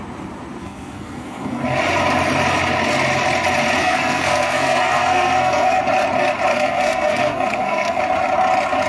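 Paper roll-to-sheet cutting machine running. About two seconds in it grows much louder into a steady whir with a whine, and a faint fast ticking comes in over the last few seconds.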